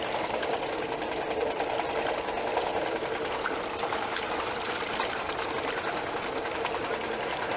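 Water pump draining the pond, running with a steady, unchanging hum over the wash of moving water.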